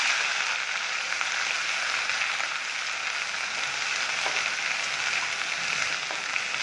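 Ginger, garlic and cumin paste with browned chopped onions sizzling in hot oil in a non-stick wok while a spatula stirs it: a steady frying hiss with a few faint scrapes of the spatula.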